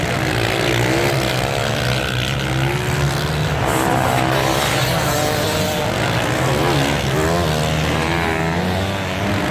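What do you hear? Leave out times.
A pack of motocross bikes racing through deep sand, many engines at once revving up and down, their pitches rising and falling and overlapping without a break.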